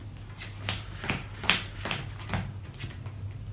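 Sleeved Yu-Gi-Oh cards being shuffled and dealt out into an opening hand: a string of short, sharp card snaps and taps, roughly two or three a second, starting just under a second in.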